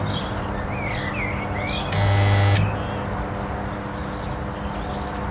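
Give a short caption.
Electric angle grinder run in four short bursts.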